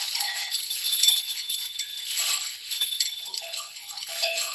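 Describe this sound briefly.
Goats browsing on cut leafy branches: leaves and twigs rustling and crackling as they pull and chew. Short, clear ringing tones of steady pitch repeat throughout.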